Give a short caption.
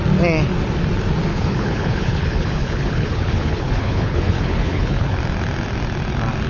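Steady street-traffic noise heard from a moving pedal rickshaw, with a low rumble throughout.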